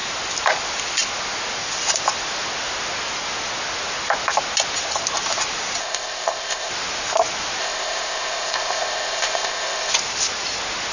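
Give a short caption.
Metal camp-stove parts clicking and clinking as they are handled and fitted back together.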